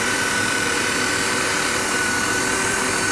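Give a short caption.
Benchtop drill press starting up, running steadily with a whine while a 6 mm bit drills through an airsoft rifle's metal outer barrel.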